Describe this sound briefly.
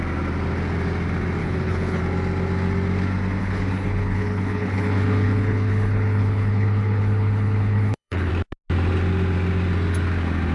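Fiat 1180 DTH tractor's six-cylinder diesel engine running steadily while it pushes a front-loader V-plow through snow, heard from the cab.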